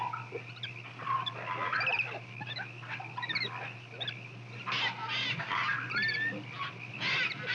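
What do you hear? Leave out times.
Many short, high animal squeaks and chirps overlapping.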